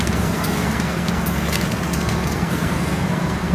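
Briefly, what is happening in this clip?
Kraft paper bubble mailer bag making machine running steadily: a constant motor hum with light clicks now and then as the paper web feeds through its rollers.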